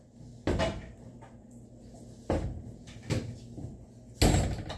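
Four separate knocks and clunks, the loudest about four and a half seconds in, from a door and a mop being handled.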